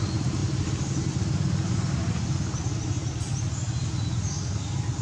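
Steady low engine rumble, with faint high chirps above it.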